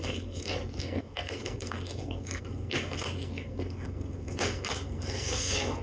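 Close-miked biting and chewing of a cheese-filled sausage: faint wet mouth clicks and smacks, with sharper clicks about two and a half and four seconds in.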